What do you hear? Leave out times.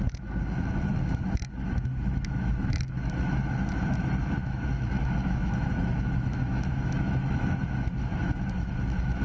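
Wind noise and tyre rumble picked up by a handlebar-mounted action camera as a road bike rides along a mountain road at speed. The noise is loud and steady, with a few brief clicks.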